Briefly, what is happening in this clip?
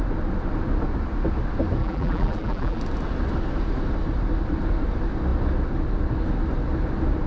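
Steady road noise inside a car cruising at freeway speed: tyre and engine noise heard through the cabin, with a few faint clicks.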